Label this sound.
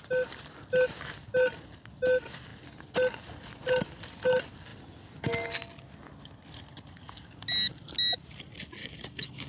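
metal detector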